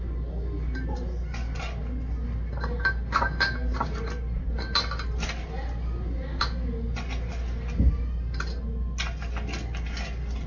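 Ice cubes clinking against a glass pitcher as they are set in: irregular sharp clinks, the loudest about five seconds in.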